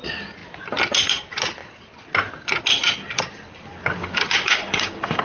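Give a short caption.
Ratcheting pipe die stock cutting threads on a water pipe clamped in a pipe vise.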